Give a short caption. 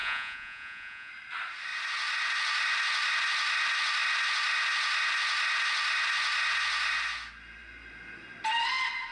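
Sound decoder of a Hornby OO-gauge 'Lord Nelson' model locomotive playing through the model's small 28 mm loudspeaker.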